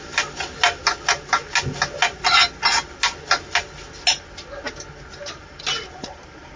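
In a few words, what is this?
ladle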